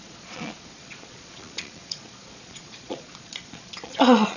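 Wet smacking and clicking mouth sounds of someone eating a spoonful of yogurt, then a short loud groan of disgust about four seconds in.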